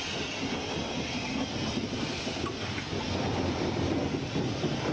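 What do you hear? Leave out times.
BR Standard Class 8 three-cylinder steam locomotive 71000 Duke of Gloucester moving slowly past, with steam hissing loudly from its open cylinder drain cocks over a low rumble of wheels on the rails.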